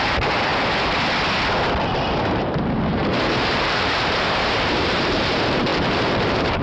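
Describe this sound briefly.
Loud, steady wind rushing over and buffeting the microphone of a camera on a bike riding downhill at speed.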